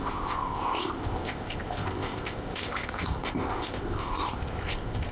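Close-up mouth sounds of sipping from a mug and swallowing, with many small wet clicks.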